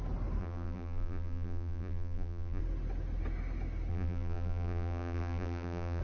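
Turn-signal flasher ticking steadily, a few clicks a second, inside a pickup truck's cab, over the low steady rumble of the engine and road.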